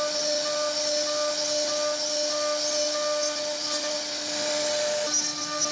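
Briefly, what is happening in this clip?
CNC router spindle running with a steady high whine while its bit carves a relief pattern into a solid wood door panel, with a hiss of cutting over the top.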